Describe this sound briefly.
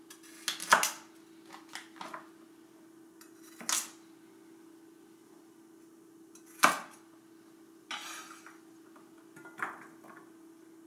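A cleaver chopping carrots on a wooden cutting board in separate, irregular sharp knocks, with a clatter of pieces going into an enameled cast-iron skillet. A steady low hum runs underneath.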